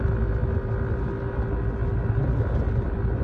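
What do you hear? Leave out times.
Yamaha SMAX scooter's single-cylinder engine idling at a stop.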